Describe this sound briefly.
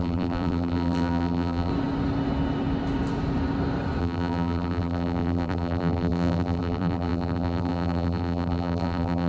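Steady low rumble and hum of indoor room tone.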